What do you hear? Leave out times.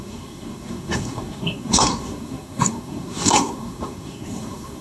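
Tennis rally.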